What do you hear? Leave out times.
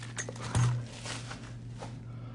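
Plastic bubble wrap crinkling and rustling as it is pulled off a boxed padlock by hand, with a few louder sharp crackles.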